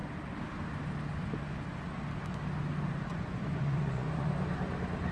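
A steady low mechanical hum with a single low pitch, which drops slightly and grows a little louder about halfway through before rising again.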